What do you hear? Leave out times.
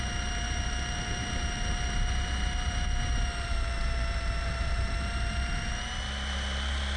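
Blade 120 SR micro RC helicopter's electric motors and drive gears whining steadily, heard from a camera on board in flight, the pitch dipping briefly now and then as the throttle changes.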